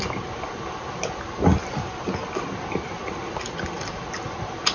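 A person chewing and biting into chicken wings close to the microphone: faint scattered mouth clicks and smacks, with one louder, low sound about one and a half seconds in.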